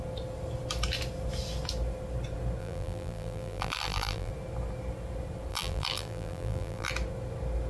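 Scattered small clicks and crackles of slime and makeup being handled in slime mixing, about eight in all, the sharpest about four seconds in and near the end, over a faint steady hum.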